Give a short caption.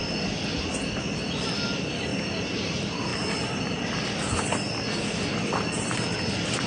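Night insects chirping in a steady chorus, with a short high call repeating at an even pace. A few sharp clicks sound over it.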